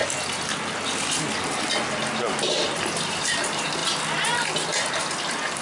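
Steady sizzle of stir-frying at a street-food wok, with frequent short sharp clinks of metal utensils.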